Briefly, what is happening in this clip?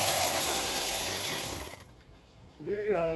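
Chainsaw running and cutting wood.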